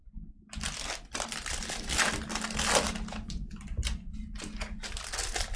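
Crinkling and rustling of trading-card pack wrappers and plastic sleeves being handled, in dense irregular crackles that start about half a second in after a brief quiet.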